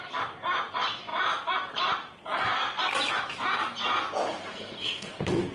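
Hens clucking in irregular bursts, with a single sharp knock about five and a half seconds in.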